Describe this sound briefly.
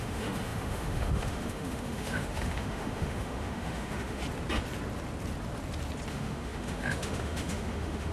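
Outdoor background by the water: a steady low hum of ambient noise with scattered light clicks and a few short, high bird chirps.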